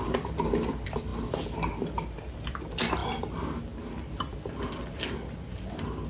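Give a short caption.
A person chewing a mouthful of fufu with okra soup.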